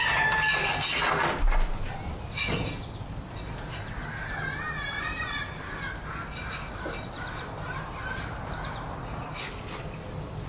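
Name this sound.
rooster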